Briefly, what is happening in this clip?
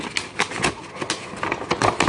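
A folded sheet of paper being unfolded and handled.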